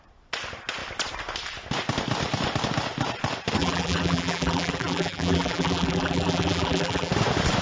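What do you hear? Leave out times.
Heavy gunfire in a firefight.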